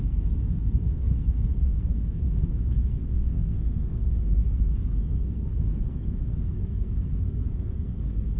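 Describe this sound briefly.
Airbus A319 cabin noise on landing.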